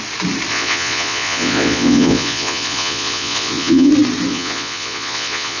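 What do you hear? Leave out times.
Trout pieces frying in butter in a nonstick skillet: a steady sizzle.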